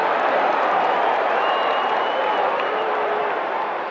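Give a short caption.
Crowd noise: many voices cheering.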